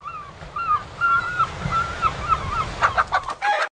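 A bird's short repeated calls, about three or four a second, over a low background rumble, with a louder flurry near the end before the sound cuts off abruptly.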